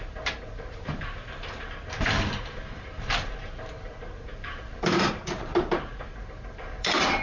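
A bicycle being handled at a workshop repair stand and set down on the floor: several separate metal clanks and knocks, the loudest about four and a half and six and a half seconds in, the last leaving a thin metallic ring.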